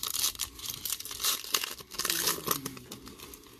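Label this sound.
cellophane wrapper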